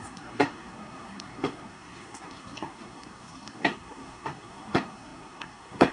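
A toddler eating noodles with plastic fork-spoons from a plastic bowl: sharp clicks and taps about once a second, with chewing. The loudest click comes about five and a half seconds in, and they come a little quicker near the end.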